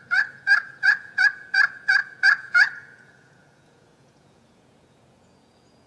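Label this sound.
turkey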